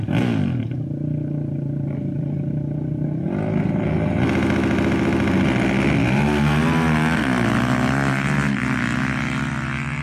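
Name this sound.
ATV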